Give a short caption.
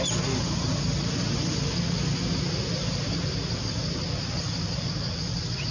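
Steady outdoor background of a constant high-pitched drone over a low rumble.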